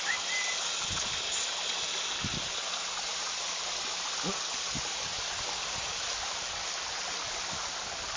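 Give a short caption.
Steady running water from the small stream feeding a garden pond, with a few faint knocks and clicks over it.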